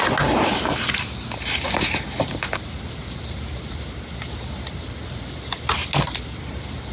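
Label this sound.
plastic sheet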